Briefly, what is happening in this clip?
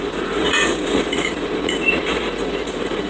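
Metal forks clinking and scraping against ceramic dinner plates while eating.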